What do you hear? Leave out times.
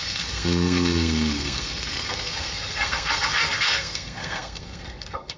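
A corn tortilla taco frying in oil on a steel flat-top griddle, sizzling steadily.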